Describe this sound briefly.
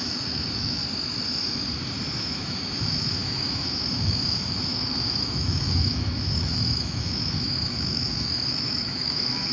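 Steady high-pitched insect chorus, a continuous trill like crickets in wet grass.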